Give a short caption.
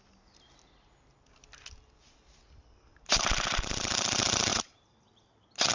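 Tokyo Marui MP5SD NGRS airsoft electric gun firing on full auto from a wound high-capacity magazine.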